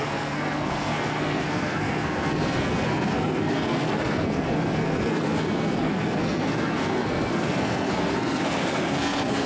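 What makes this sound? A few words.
outboard motor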